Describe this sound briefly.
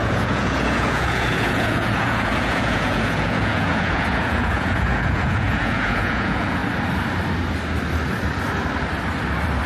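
Street traffic.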